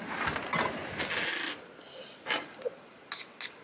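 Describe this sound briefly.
Irregular sharp clicks and knocks of tableware being handled on a table, about five in all, after a short stretch of faint hiss.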